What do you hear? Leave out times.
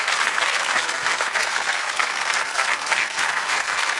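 Audience applauding with dense, steady clapping.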